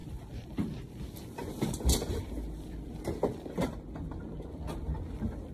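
Several knocks and clunks inside an elevator car, the loudest about two seconds in, over a low steady rumble.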